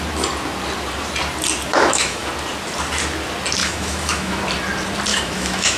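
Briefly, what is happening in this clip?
A person eating rice and mutton curry by hand: wet mouth clicks and smacks while chewing, with fingers squishing and mixing rice in a steel plate.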